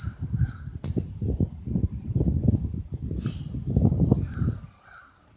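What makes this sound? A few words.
insect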